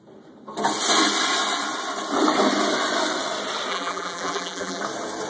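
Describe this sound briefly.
Toilet flushing.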